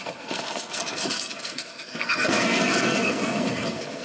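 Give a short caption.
Golf cart rolling onto its side.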